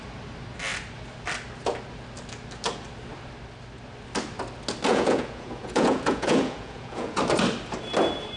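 Large plastic diffuser sheets from an LED TV's backlight being pried loose and lifted by hand: a run of irregular knocks, clicks and flexing sounds, sparse at first and coming thicker and louder from about four seconds in.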